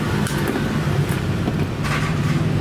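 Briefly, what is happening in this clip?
Steady low engine hum in the background, with a few light clicks and rustles as wiring and small parts are handled.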